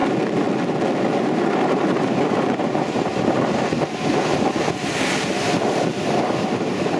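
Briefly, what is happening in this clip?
A pirogue's outboard motor running steadily as the boat moves through rapids, with wind on the microphone and rushing water.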